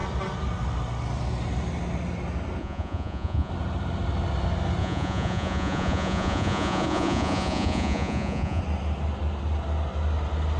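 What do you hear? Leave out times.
Heavy diesel trucks (prime movers) driving past one after another, a deep engine drone that swells and fades as each one goes by.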